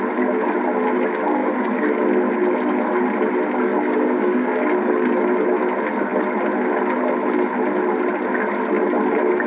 Singing Fountain, Prague Castle
The singing fountain at Belveder within Prague Castle was cast in the 1560s from bronze mixed with bell metal. The water jets produce a complex of tones that are best heard by ear from underneath. This recording was made by a hydrophone in the fountain pool.